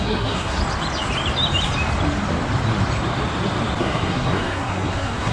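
Steady rush of water from a forest waterfall and its creek. A small bird chirps a few times about a second in.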